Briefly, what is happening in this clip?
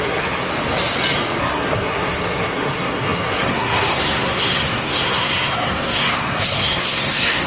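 Container wagons of a long freight train rolling steadily past, wheels running on the rails, with high-pitched wheel squeal coming and going.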